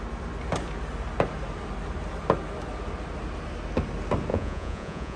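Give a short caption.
A hard plastic squeegee worked over wet paint protection film on a car's fender and hood, pressing out the slip solution: irregular light clicks and taps over a steady low hum.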